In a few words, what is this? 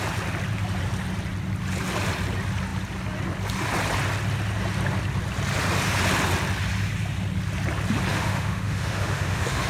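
lake waves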